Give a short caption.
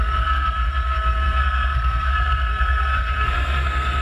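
Rescue helicopter's turbine engine and rotor running steadily while it hovers, with a deep rotor beat and a steady whine, heard close up from outside the fuselage.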